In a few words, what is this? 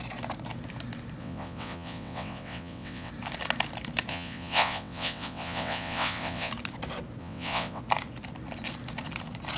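foil wrapper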